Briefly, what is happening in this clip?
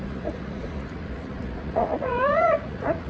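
Newborn Great Dane puppies squealing and whimpering.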